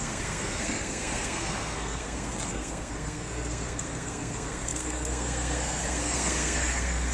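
Street traffic noise: a steady hum of road traffic, with a motor vehicle's low rumble swelling louder near the end as it passes close.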